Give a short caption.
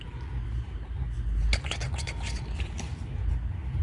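Small plastic toy animal figurines clicking as they are handled.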